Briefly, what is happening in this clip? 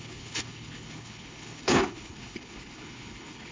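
Bacon frying in a pan on a camp gas stove.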